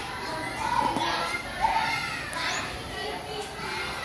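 Children's voices calling and shouting while they play, with a few high-pitched calls standing out about one and two seconds in.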